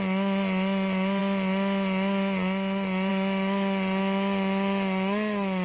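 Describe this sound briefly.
Stihl MS 382 two-stroke chainsaw running at full throttle, ripping lengthwise along a squared log.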